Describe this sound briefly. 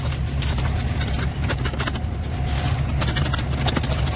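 Cement mixer's engine running steadily with a low drone, with scattered short knocks and scrapes over it as wet concrete is tipped and worked into the formwork.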